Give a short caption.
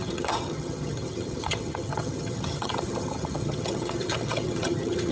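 Small scattered plastic clicks and taps as foam darts are pushed into the holes of a Nerf blaster.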